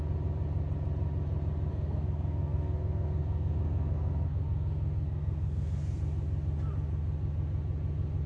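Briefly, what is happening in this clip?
Diesel engine of a Tosa Kuroshio Railway 9640-series railcar idling steadily with a deep hum, heard from inside the cabin while the car stands still.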